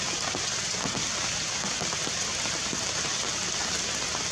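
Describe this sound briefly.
Steady rain hiss with many drops ticking irregularly, close by and at no even rhythm.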